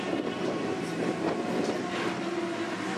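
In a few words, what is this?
motorcycle engine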